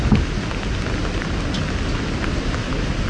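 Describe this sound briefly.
Steady rain falling.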